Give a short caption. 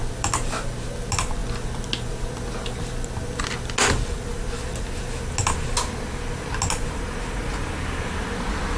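Computer mouse clicks and keyboard taps.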